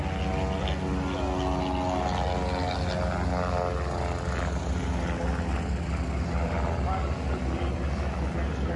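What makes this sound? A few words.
airplane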